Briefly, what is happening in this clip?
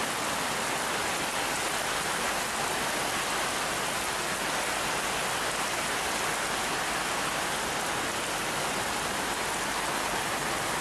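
Heavy rain falling steadily on garden plants and hard surfaces: an even, unbroken hiss.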